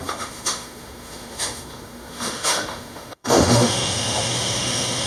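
A few light knocks of a wooden board being handled. About three and a half seconds in, a Grizzly G1023SL 10-inch table saw cuts in suddenly and runs steadily.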